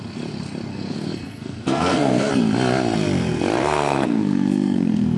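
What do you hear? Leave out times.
Motocross dirt bikes riding the track, engines revving up and falling off over and over, sometimes more than one at a time.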